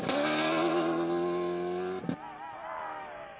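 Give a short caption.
Toyota Hilux rally-raid truck engine revving hard, its pitch rising and falling through gear changes as it accelerates along a loose gravel track.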